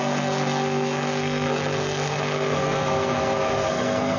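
Engine of a Chevy S-10 mud truck on tractor tires, held at high revs at a steady pitch as it drives flat out through a mud pit.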